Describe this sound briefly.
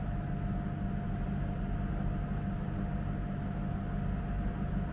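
Steady mechanical hum and hiss with a thin steady whine, unchanging throughout.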